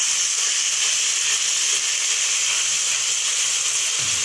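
Chicken pieces sizzling in hot oil in a wok, a steady hiss.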